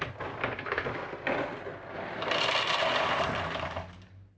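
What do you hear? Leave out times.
Dog food being prepared in a bowl: a sharp clatter.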